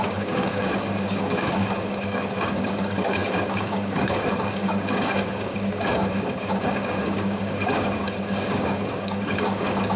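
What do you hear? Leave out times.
Front-loading washing machine's drum turning during the wash.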